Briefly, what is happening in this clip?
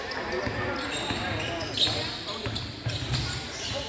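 A basketball being dribbled on a hardwood gym floor, a string of short sharp bounces, over background voices of players and spectators in a large gymnasium.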